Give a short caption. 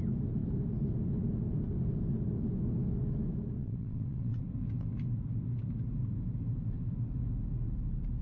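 Steady low rumble of an Airbus A330-300's cabin in flight during its descent.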